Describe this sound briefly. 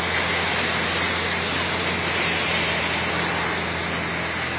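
Wind and sea wash with a steady low engine hum underneath.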